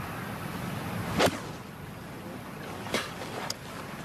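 A golf club striking the ball with a single sharp crack about one and a half seconds in, over the steady low noise of a gallery. A second, fainter click follows about three seconds in.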